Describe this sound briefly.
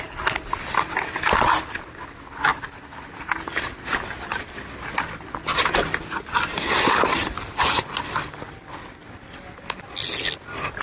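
Close handling noises of a rubber-mesh landing net and fishing gear: scattered scrapes, rustles and clicks.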